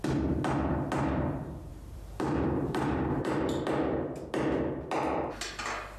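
Several hammer blows on the overhead floor framing, struck at uneven intervals, each with a short ringing tail. They thin out near the end.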